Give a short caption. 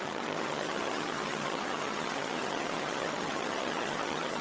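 River rapids rushing over rocks: a steady, loud rush of whitewater with no break.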